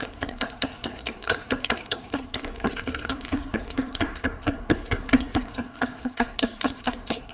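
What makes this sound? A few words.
whisk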